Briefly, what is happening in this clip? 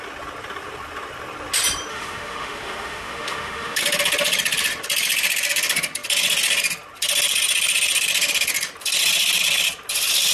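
Electric wood lathe spinning a layered wood blank while a hand-held gouge cuts it.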